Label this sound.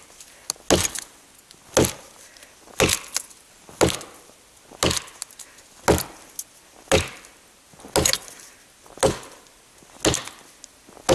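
axe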